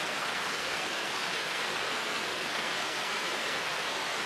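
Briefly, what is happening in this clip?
Shallow stream running over rocks: a steady rush of flowing water.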